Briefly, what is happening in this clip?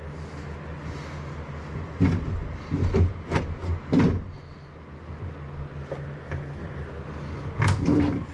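Irregular knocks and clunks of a jetski engine being wrestled up and out of its hull by hand, the metal engine bumping against the hull, coming in several clusters. A steady low hum runs underneath.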